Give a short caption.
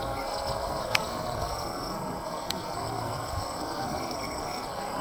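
Small birds twittering and trilling over a steady outdoor hiss, with a few sharp clicks.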